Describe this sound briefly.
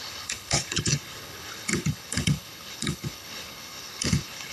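Laptop keyboard keys clicking as someone types slowly, in short uneven bursts with pauses between them.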